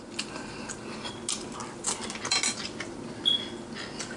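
Metal fork clicking and clinking against a plate of food: a few light, sharp clicks, then one short clink with a brief ring about three and a half seconds in.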